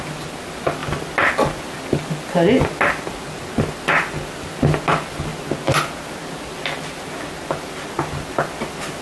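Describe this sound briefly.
A kitchen knife cutting through a block of cheese and knocking on a cutting board.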